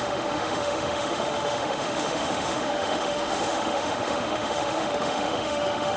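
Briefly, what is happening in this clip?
New Holland rice combine harvester driving along the road, its engine and running gear making a loud, steady mechanical rattle.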